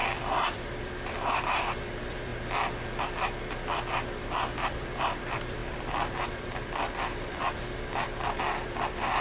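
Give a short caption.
Pointed metal dip-pen nib scratching across paper in short, irregular strokes as calligraphy letters are written.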